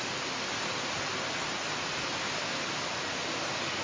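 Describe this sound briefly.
Steady hiss of heavy rain.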